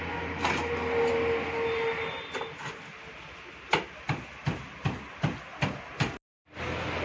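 A run of about seven sharp knocks, roughly two or three a second, like hammer taps, after a few scattered knocks earlier, over a steady background noise.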